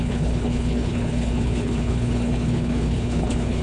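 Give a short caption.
Steady mechanical hum of a running room appliance.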